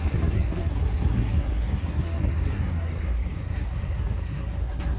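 City road traffic: cars and vans driving past, a steady low rumble of engines and tyres.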